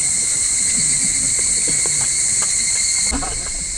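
Steady, high-pitched chorus of insects, dropping a little in level after about three seconds, with a few faint light clicks.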